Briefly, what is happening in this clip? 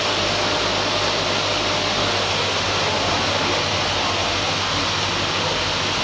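Steady hiss of aquarium aeration and filtration with a low electrical hum underneath, unchanging throughout.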